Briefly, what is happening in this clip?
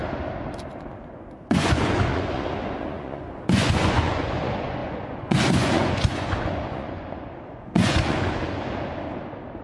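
Professional category F4 aerial firework shells bursting.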